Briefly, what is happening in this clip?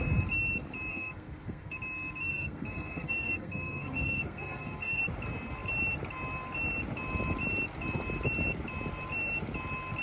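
Kubota KX040-4 mini excavator's diesel engine running steadily while the machine travels.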